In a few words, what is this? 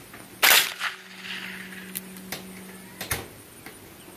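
gunshot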